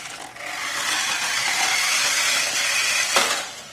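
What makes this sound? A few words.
RC car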